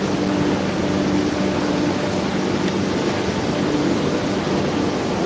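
A steady mechanical drone with a faint low hum running through it.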